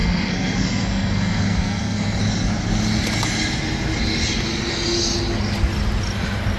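Low, steady engine hum of a vehicle over outdoor background noise.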